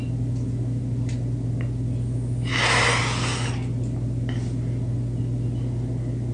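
Steady low hum, with one short breath-like puff of noise about two and a half seconds in and a few faint light clicks.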